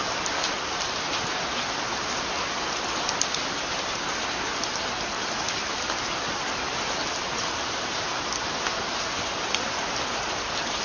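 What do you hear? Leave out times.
Steady rain falling: an even hiss with many scattered sharp drop ticks.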